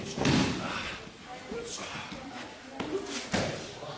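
Bodies and hands hitting the training mats in thuds as aikido partners are taken down to the floor by the nikkyo wrist lock. The loudest hit comes about half a second in, with more near the end, and voices echo in the hall.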